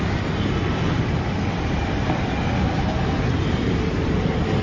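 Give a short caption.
City street traffic: a steady rumble of passing cars and auto-rickshaws.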